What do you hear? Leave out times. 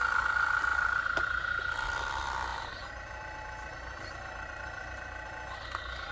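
Radio-controlled model Kobelco excavator whining steadily at one pitch as it swings round and works its boom and bucket.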